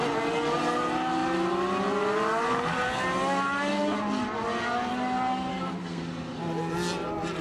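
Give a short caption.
Historic Formula One race car engines accelerating hard out of a corner, rising in pitch and dropping back at each upshift through several gear changes.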